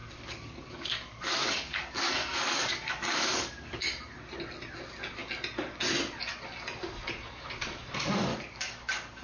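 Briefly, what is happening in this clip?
Slurping and eating Cambodian noodle soup, with a porcelain spoon and chopsticks clicking against a ceramic bowl.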